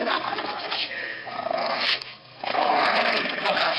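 Dogs growling as they bite and tug on a hanging rope, with a short pause a little past halfway.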